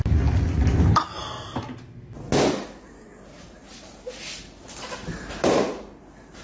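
A low rumbling noise that cuts off abruptly about a second in, then two sharp bangs about three seconds apart, each dying away quickly.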